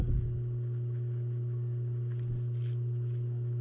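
Steady low electric hum, with faint small clicks and a brief soft hiss from nylon webbing being folded and handled by hand.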